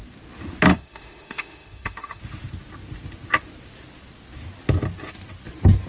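Paper and card strips being handled and pressed together on a craft table: faint rustling and scratching with a few sharp taps and clicks, the loudest just before the end.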